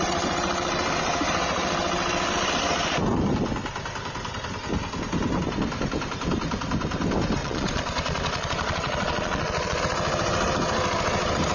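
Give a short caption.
VST Shakti 130 DI power tiller's single-cylinder diesel engine running under load as its rotary tines till the soil, with a fast, even beat.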